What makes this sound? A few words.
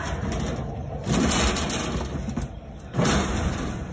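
metal panel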